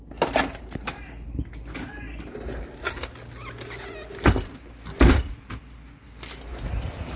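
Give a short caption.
A run of sharp clicks, knocks and rustles from a phone being handled while someone walks out through a door.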